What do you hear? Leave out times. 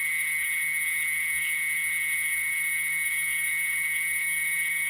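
Brushless electric motor of a HobbyKing Phoenix 2000 motor glider running steadily in flight.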